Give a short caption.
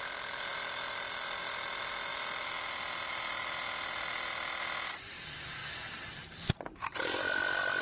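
Small portable electric air compressor running steadily as it pumps air into a water-filled ABS-pipe tank through a Schrader valve, pressurising it to test freshly glued joints for leaks.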